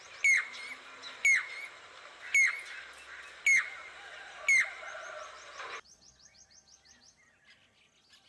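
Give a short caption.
Jacobin cuckoo (pied cuckoo) calling.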